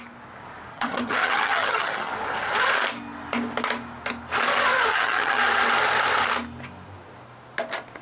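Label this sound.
cordless driver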